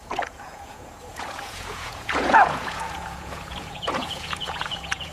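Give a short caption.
Baboons calling.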